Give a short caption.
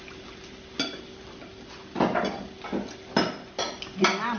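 Food sizzling on a tabletop barbecue grill over a faint steady hum.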